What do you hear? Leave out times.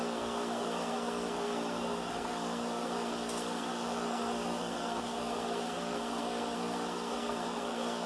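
Steady electrical mains hum with several even pitched tones over a faint hiss, broken by a few faint clicks.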